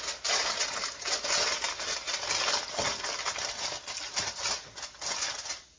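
Aluminium foil crinkling and rustling, a rapid irregular run of small crackles as it is pressed and crimped down over a baking dish.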